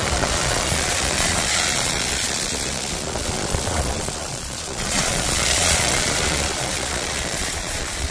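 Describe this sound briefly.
Ocean surf breaking and washing up the beach, with wind buffeting the microphone in a steady low rumble.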